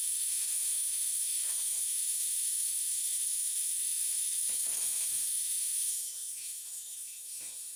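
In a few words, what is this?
hiss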